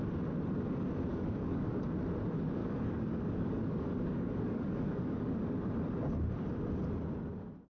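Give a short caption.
Steady road noise inside a moving car: tyres on the pavement and the engine running at a constant speed.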